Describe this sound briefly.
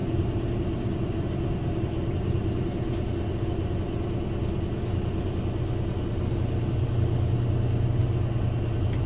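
Interior running sound of the KiHa 182-501 diesel railcar: the underfloor DML30HSJ engine and running gear make a steady rumble.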